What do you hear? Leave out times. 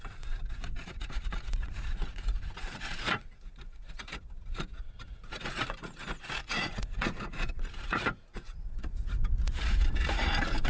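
Clay roof tiles scraping and clicking against one another as a tile notched to fit over a solar roof hook is slid back into place and the tiles around it are lifted and nudged.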